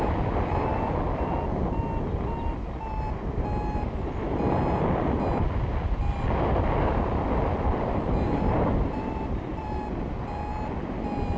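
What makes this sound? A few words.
variometer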